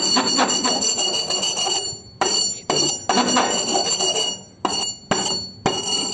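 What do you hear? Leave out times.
Tractor-tyre rubber cutting machine chopping rubber strips with a fast, steady mechanical clatter.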